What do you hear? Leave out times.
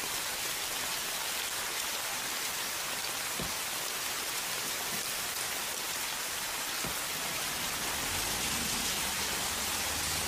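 Heavy rain falling steadily.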